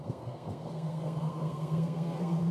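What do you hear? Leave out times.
West Midlands Railway electric multiple unit passing close by at a station: a steady low hum under the rumble of the wheels, with clicks as the wheels cross rail joints.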